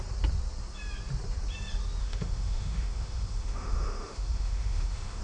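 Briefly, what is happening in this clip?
Outdoor ambience dominated by a low rumble of wind on the microphone. Over it come a few short bird chirps, a faint steady insect hum, and a few light clicks as a power cord is handled.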